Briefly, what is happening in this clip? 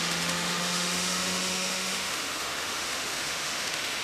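Car traffic on a wet road: a steady hiss of tyres on wet asphalt and rain.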